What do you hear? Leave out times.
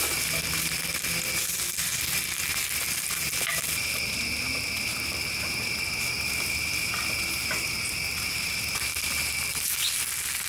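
Clam fried rice and beef patties sizzling in a cast-iron skillet over a campfire as a spatula stirs them.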